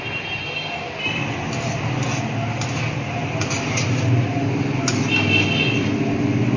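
Lentil-batter pakoris deep-frying in hot oil in a kadhai, a steady sizzle that grows louder about one and a half seconds in, with light clicks of a wire skimmer against the pan.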